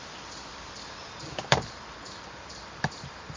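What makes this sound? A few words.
ambience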